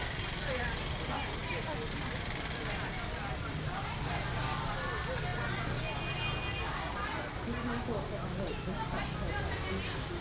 Ln., Zhongzheng Rd., Longtan Dist. - traditional market
Walking in the market, Traffic sound